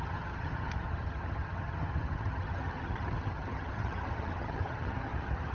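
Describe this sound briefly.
Steady roar of freeway traffic from the busy lanes below.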